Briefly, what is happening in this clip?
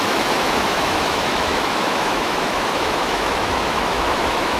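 River water rushing steadily over rapids, a loud even roar with no letup.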